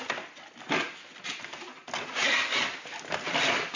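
Cardboard toy packaging rustling and scraping in several irregular bursts as a plastic toy garbage truck is pulled out of its box.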